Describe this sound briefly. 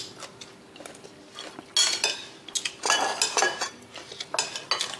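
A spoon and other utensils clink and scrape against ceramic bowls during a meal. The clinks are short and sharp, come at irregular intervals, and have brief pauses between them.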